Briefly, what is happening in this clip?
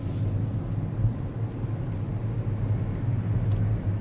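Car driving on the road: a steady low rumble of engine and road noise.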